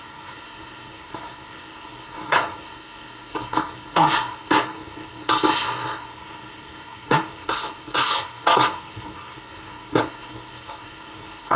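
A stirring utensil knocking and scraping against a large aluminium stock pot while onions are stirred and cooked down, with irregular sharp clanks every second or so.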